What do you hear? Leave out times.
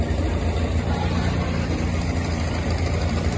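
Caterpillar D6 9U crawler tractor's diesel engine running steadily under load as it tows a train of cabooses and freight sleighs over snow.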